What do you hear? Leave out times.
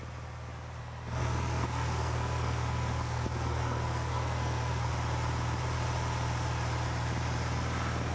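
Cessna light aircraft's engine and propeller droning steadily in cruise, heard from inside the cabin.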